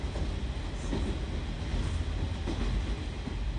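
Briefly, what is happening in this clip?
KiHa 147 diesel railcar under way, heard from inside the car: a steady low diesel engine drone with wheels clicking over rail joints at irregular intervals.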